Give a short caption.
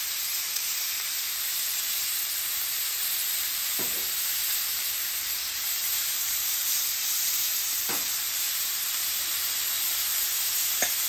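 Ground beef sizzling steadily on a hot Blackstone flat-top griddle, left untouched to sear and build a crust. A few short clicks break the hiss.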